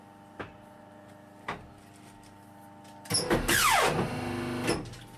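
Wohlenberg guillotine paper cutter running with a steady motor hum, a few light knocks as the paper stack is pushed into place, then a loud cutting stroke about two-thirds of the way in as the clamp and blade come down through the stack, with a falling whine, lasting about a second and a half.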